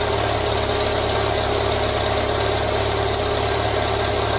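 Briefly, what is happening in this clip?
BMW motorcycle engine idling steadily.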